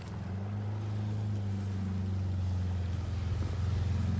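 Jet ski engine running steadily as the craft heads in, growing louder throughout, over the hiss of water and spray.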